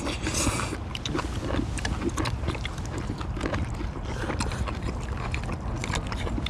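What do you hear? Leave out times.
People eating spicy braised seafood with chopsticks: chewing and slurping, with many short clicks and taps of chopsticks and shells against ceramic bowls and a metal tray.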